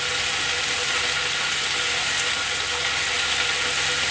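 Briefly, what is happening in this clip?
Hanwoo striploin steaks sizzling steadily on a hot electric grill pan.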